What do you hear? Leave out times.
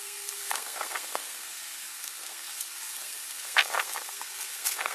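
Paintbrush dabbing and scraping rust-treatment liquid onto a steel car battery tray.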